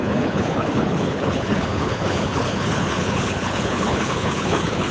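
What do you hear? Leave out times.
Freight cars rolling past close by: steel wheels of tank cars, boxcars and hoppers clicking over rail joints in a steady clickety-clack, over the continuous running noise of the train.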